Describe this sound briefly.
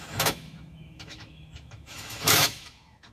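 Cordless power tool running lug nuts onto a car wheel in a series of short, loud bursts, with faint bird chirps before them.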